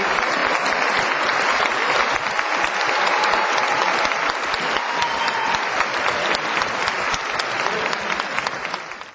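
Audience applauding steadily, a dense patter of many hands clapping, which cuts off suddenly near the end.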